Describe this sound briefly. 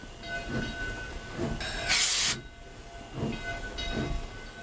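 Cab sound of the Virginia & Truckee #29 oil-fired steam locomotive under way.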